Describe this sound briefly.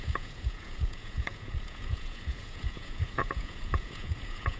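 Mountain bike rolling over a bumpy dirt forest trail, picked up by a camera on the rider: a constant low rumble and knocking from the terrain, with frequent sharp clicks and rattles from the bike.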